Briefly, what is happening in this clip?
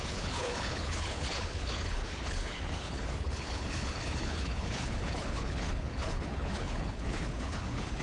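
Freight train cars rolling past close by: a loud, steady low rumble with the clicking and clacking of steel wheels on the rails.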